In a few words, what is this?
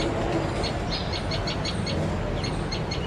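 tailorbird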